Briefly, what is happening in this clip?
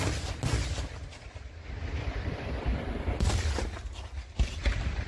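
Daytime aerial fireworks: a long, irregular series of sharp bangs from shells bursting overhead, some in quick succession.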